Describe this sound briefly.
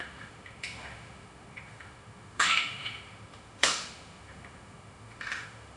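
Eggs being cracked with a kitchen knife over a plastic bowl.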